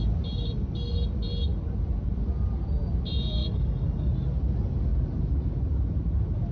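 Low rumble of the car and the road traffic around it, heard from inside the car's cabin in slow traffic. A quick run of five short high-pitched beeps comes in the first two seconds, and one more about three seconds in.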